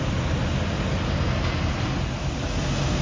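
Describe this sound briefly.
Steady whine and rumble from a parked Airbus A330-300 and its ground equipment on the apron.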